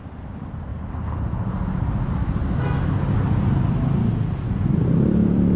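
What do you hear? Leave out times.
Street traffic with vehicle engines running.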